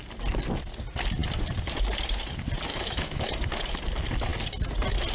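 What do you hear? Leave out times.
Rockrider 540S ST mountain bike rattling down a rough dirt trail at speed: knobby tyres on dirt and roots, with the chain and frame clattering in quick, irregular knocks over a low wind rumble on the microphone.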